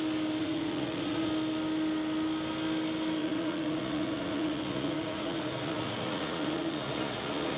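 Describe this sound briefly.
Scag Windstorm stand-on leaf blower running steadily, a constant engine-and-fan whine over rushing air, with backpack leaf blowers running alongside.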